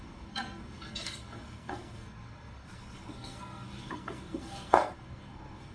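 A handful of light clinks and knocks, the sharpest about four and a half seconds in, over a steady low hum.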